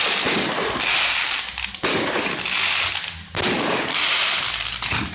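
Fireworks going off close by: loud aerial shell bursts with dense crackling. A fresh burst starts about two seconds in and another after three and a half seconds.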